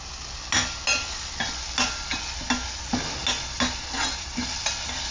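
A ladle stirring thick tomato-onion masala in a non-stick pot, with irregular scrapes and taps against the pot over a faint sizzle. The masala has been simmered about five minutes under a lid.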